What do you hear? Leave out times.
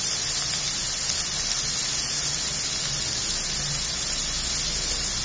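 Chopped carrots and onions sizzling gently in oil in a pan, a steady hiss.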